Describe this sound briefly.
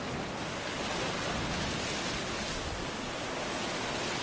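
Sea waves breaking against a rocky shore: a continuous wash of surf that swells and ebbs.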